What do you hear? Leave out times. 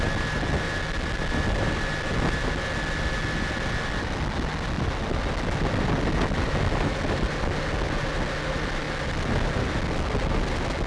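BMW K1200R Sport's inline-four engine running at a steady cruise, half buried under heavy wind rush on the microphone.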